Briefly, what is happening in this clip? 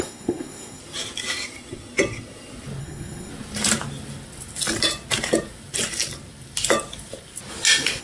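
Kitchen handling sounds: scattered light taps and clicks of dishes and utensils.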